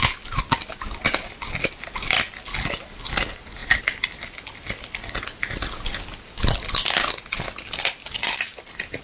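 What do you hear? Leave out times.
A dog biting and chewing raw meat and bone, likely a duck neck, with wet crunches.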